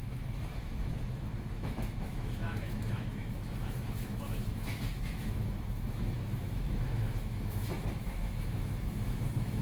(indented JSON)
{
  "title": "Zhubei, Hsinchu - On the train",
  "date": "2013-02-08 18:46:00",
  "latitude": "24.85",
  "longitude": "121.01",
  "altitude": "26",
  "timezone": "Asia/Taipei"
}